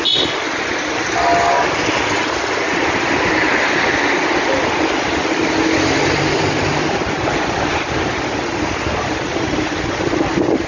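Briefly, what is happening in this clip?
City street traffic: cars driving past on a multi-lane road, a steady wash of engine and tyre noise, with brief voices of passers-by.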